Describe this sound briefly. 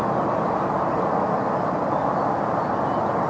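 Steady low outdoor rumble with a faint hum.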